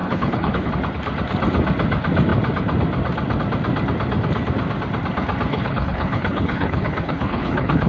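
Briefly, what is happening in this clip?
Outrigger fishing boat's engine running steadily at an even, rapid beat.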